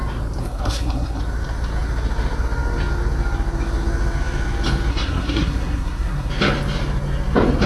Soundscapes > Other
A simple recording of me waiting for a train to pass in with cargo of logs. You will hear the train stopping for a moment and keeps going after only a few seconds. At the end you hear diesel engine starting of the small truck and the radio starting with the car. I left the whole clip uncut, its recorded with my samsung s20 ultra voice recorder.